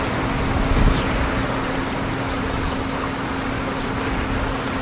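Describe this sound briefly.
Outdoor ambience.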